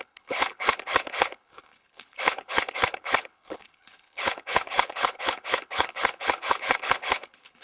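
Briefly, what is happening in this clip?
Custom SPR Mk12 airsoft electric rifle firing BBs, with BB impacts on a cardboard target at about 60–65 m. Sharp clicks in quick strings.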